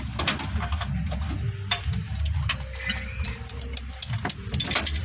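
Carbureted inline engine running rough with its valve cover off: a steady low rumble with irregular clicking from the exposed valve gear, from an engine with a misfire.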